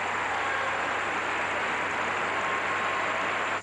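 Arena crowd applauding, a steady dense wash of clapping that cuts off abruptly near the end.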